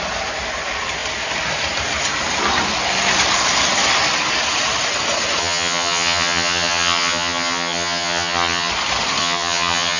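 Prewar Lionel Standard Gauge 390E toy steam locomotive and its freight cars running on tinplate track, a steady rolling noise of metal wheels on rail. It grows louder about three seconds in as the train passes close, then eases off.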